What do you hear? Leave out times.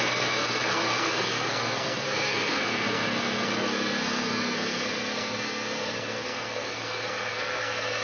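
Heavy truck's diesel engine running steadily under load as it climbs a steep grade, its sound slowly fading as it pulls away.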